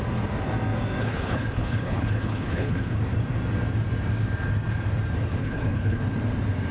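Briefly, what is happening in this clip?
Double-stack intermodal well cars rolling past at speed: a loud, steady rumble and rattle of steel wheels on rail, with a steady high tone running over it.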